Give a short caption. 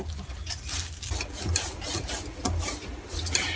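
Hands kneading a grated bottle gourd and wheat flour dough in a metal bowl: soft rubbing and scraping.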